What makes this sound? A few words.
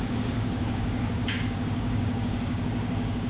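motor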